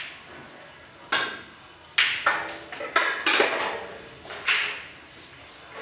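A series of about six sharp clicks and knocks over a few seconds, each with a short ringing tail from the room.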